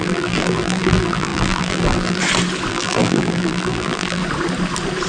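Water trickling in a stream, with scattered small knocks and clicks and one sharper knock about three seconds in.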